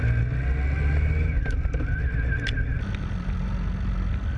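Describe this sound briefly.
BMW K1200S inline-four motorcycle engine running while riding, heard from the rear of the bike, its pitch rising and falling several times with the throttle, with a high whine at times.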